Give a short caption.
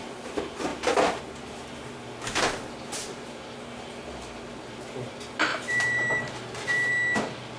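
Kitchen work sounds: a few sharp knocks and clicks.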